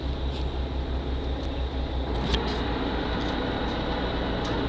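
Tour boat's engine running steadily, a low pulsing drone, with a sharp click about halfway through.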